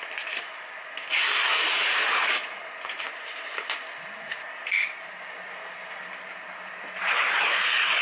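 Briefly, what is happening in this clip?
A freshly sharpened folding pocket knife slicing through glossy catalogue paper as a sharpness test.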